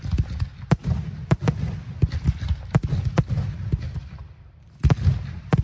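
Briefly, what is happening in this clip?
Aerial firework shells bursting in a rapid barrage of booms and crackling.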